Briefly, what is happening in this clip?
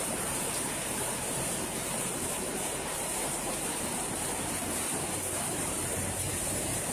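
Floodwater rushing along a street: a steady, unbroken rush of water noise.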